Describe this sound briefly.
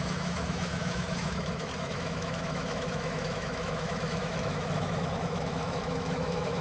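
Large sawmill band saw running and ripping a wooden beam lengthwise: a steady machine drone with a hiss from the blade in the wood.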